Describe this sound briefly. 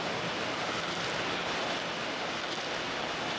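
Steady rushing noise with no clear pitch, like wind on a microphone.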